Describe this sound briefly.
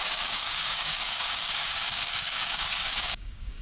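Cubed chayote sizzling in hot oil in a wok as it is stirred with a metal ladle: a steady hiss.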